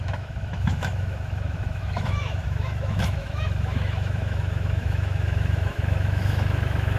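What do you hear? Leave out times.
LS MT235 compact tractor's diesel engine running steadily under load as it pushes snow with a log plow on its loader.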